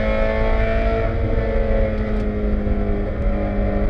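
1999 Spec Miata's 1.8-litre four-cylinder engine running hard at about 6,000–6,400 rpm in fifth gear, heard from inside the cockpit. The pitch eases down slightly in the first second or two as the revs drop, then holds steady.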